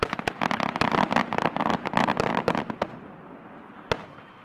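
Aerial fireworks shells bursting: a rapid barrage of sharp bangs and crackling for about three seconds, then two single bangs near the end.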